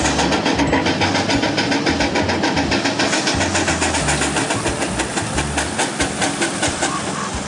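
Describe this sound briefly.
Steam traction engine running.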